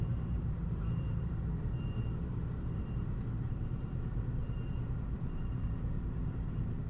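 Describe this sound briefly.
Iveco HGV's diesel engine running, heard from inside the cab as the truck turns around.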